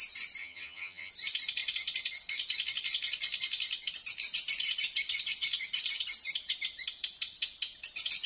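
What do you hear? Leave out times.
Swiftlets chirping: a dense, continuous chatter of rapid high-pitched chirps, dipping briefly in loudness a few times.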